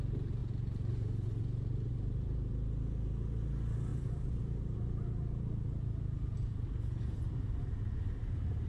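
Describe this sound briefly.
Steady low rumble of a moving vehicle that carries the camera: engine running with wind on the microphone.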